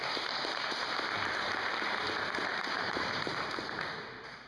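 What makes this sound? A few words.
applause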